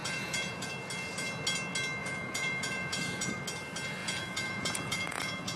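Railroad grade-crossing bell ringing steadily at about three strikes a second over the low rumble of a train, with a few sharp clanks near the end.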